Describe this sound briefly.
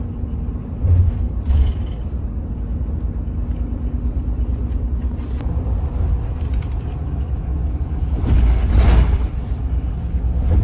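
Inside the cabin of a Hino RM 280 coach bus rolling slowly.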